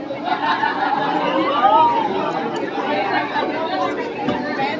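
Outdoor crowd chatter: many people talking at once, several voices overlapping.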